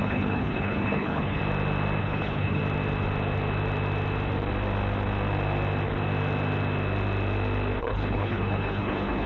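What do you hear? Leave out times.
ZMR-250 racing quadcopter's brushless motors and propellers buzzing loudly, the pitch wavering up and down as the throttle changes, with a thin steady high whine on top.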